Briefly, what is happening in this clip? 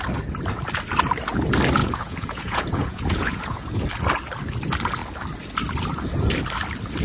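Wind buffeting the microphone: a loud, low rumbling noise that swells and eases, with scattered small knocks and rustles.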